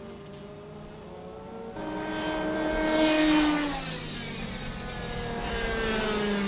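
Go-kart engines passing at speed: two pass-bys, the first and loudest about three seconds in and the second about five and a half seconds in, each rising to a peak and then dropping in pitch as it goes by, over a low engine drone.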